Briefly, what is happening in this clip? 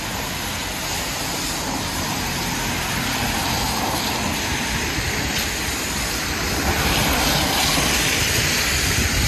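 City street traffic noise: vehicles passing one after another, each swelling and fading.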